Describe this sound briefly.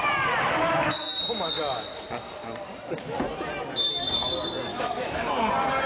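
Basketball game in a large echoing gym.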